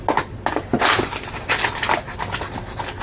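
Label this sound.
card pack wrapper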